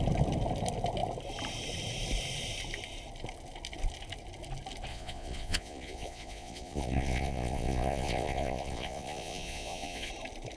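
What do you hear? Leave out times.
Scuba diver breathing through a regulator underwater: a short hiss on each inhale.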